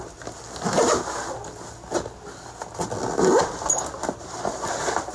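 Zipper on a fabric lunch bag being pulled in several short strokes, the loudest about halfway through, with the bag's fabric rustling as it is handled.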